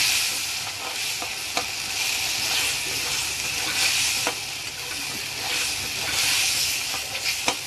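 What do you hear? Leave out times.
Mashed ridge gourd paste frying and sizzling in hot oil in a metal kadai, stirred with a spatula that scrapes and clicks against the pan now and then. Its water has cooked off and the paste is nearly done.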